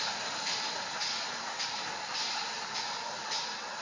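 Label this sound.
steam locomotive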